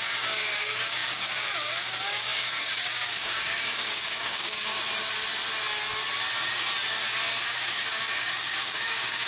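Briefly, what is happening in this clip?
Ryobi 40-volt cordless electric chainsaw with a 14-inch bar cutting through dead peach wood.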